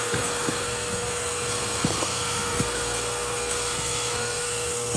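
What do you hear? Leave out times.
Handheld vacuum cleaner running on carpet, its motor holding one steady pitch as it sucks up chip crumbs.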